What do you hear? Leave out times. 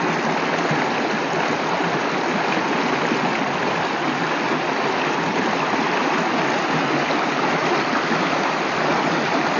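Shallow creek water running steadily over rocks in small white riffles.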